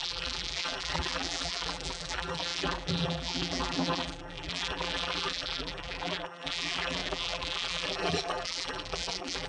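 Cardboard box and its packaging being handled and opened: rustling and scraping of cardboard with many small clicks, and a few dull thumps around two and a half to three and a half seconds in.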